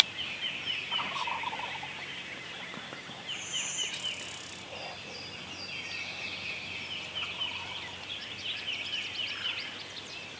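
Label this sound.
turkey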